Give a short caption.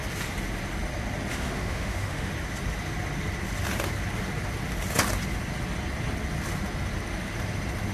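Mobile crane's diesel engine idling steadily while it holds a suspended load, with a few sharp snaps over it.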